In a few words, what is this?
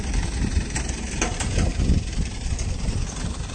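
crane engine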